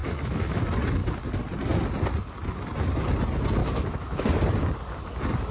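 Steady rumble of a passenger train running at speed, heard from aboard: wheels running on the rails with rushing wind.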